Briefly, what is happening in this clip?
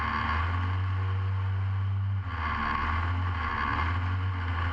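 Short course off-road kart's single-cylinder Briggs & Stratton racing engine running hard, heard from inside the cockpit.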